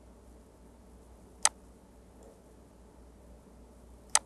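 Two sharp computer mouse clicks, about two and a half seconds apart, over a faint steady low hum.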